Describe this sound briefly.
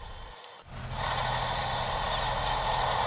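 A train passing in the distance.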